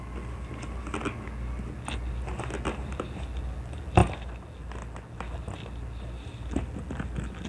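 Zipper being pulled closed around a packed soft fabric suitcase, with short rasping strokes and rustling as the bag is handled, and one sharper click about four seconds in. A steady low hum runs underneath.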